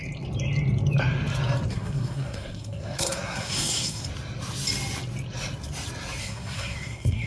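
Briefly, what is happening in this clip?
Scattered sharp clicks and light metallic taps from a socket and extension working a bolt on the hydraulic filter housing under a John Deere 2025R compact tractor, over a low steady hum.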